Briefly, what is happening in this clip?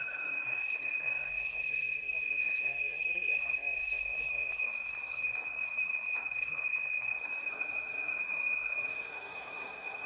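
Freight train rolling past with its wheels squealing against the rail.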